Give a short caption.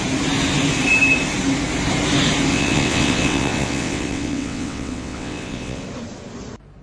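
Storm winds driving heavy rain, a loud steady rush of wind and rain with a low hum underneath.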